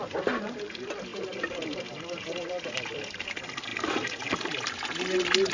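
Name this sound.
water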